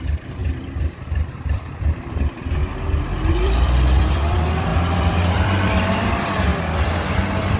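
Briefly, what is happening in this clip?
Loaded dump truck's diesel engine pulling hard.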